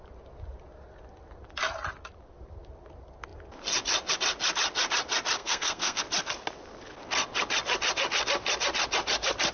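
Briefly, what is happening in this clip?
Curved-blade garden pruning saw cutting through dead conifer wood in fast back-and-forth strokes. The sawing comes in three runs with short pauses between. A single sharp click sounds before it starts.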